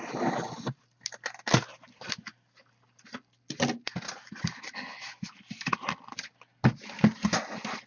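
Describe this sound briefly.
A sealed cardboard case being opened by hand.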